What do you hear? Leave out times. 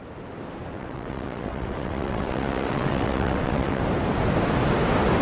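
Ocean surf washing in steady waves.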